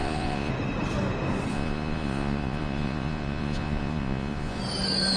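Subway train running in a station: a steady loud rumble, with a falling whine that stops about half a second in. Shrill metal wheel squeal sets in about four and a half seconds in.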